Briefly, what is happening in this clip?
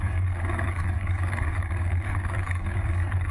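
Mountain bike riding a bumpy dirt trail, heard through a camera clamped to the seatpost: a steady loud rumble with frequent knocks and rattles.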